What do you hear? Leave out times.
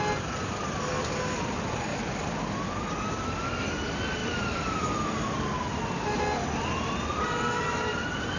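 Dense city street traffic noise with a couple of short vehicle horn honks.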